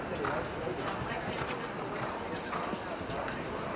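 Hoofbeats of a horse cantering on a grass arena, with indistinct voices in the background.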